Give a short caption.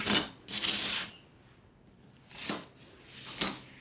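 Handling noises: about seven short rustles and light clatters as things are moved and set down on a cardboard-covered table and a piece of fabric is spread out.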